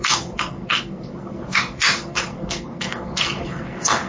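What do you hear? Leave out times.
Deck of tarot cards being shuffled in the hands.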